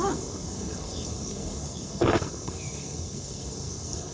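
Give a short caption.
Steady high insect chorus in grassy orchard surroundings, broken by three short knocks.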